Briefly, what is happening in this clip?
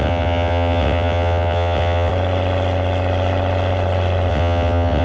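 Case IH Puma 225 tractor's six-cylinder diesel engine running hard at a steady pitch under heavy load while pulling a tractor-pulling sledge.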